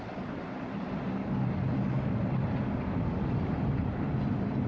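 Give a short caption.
Wind buffeting the microphone over a steady low rumble of harbour background noise.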